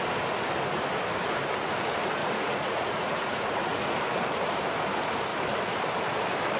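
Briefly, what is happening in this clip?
River water rushing steadily over a shallow, broken stretch of current: an even, unbroken wash of water noise.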